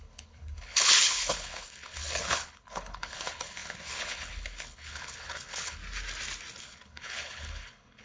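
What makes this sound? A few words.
plastic packet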